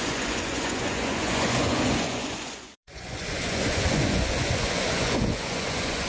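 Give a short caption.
Small ocean waves breaking and washing up on a sandy beach, a steady rush of surf, with wind buffeting the microphone.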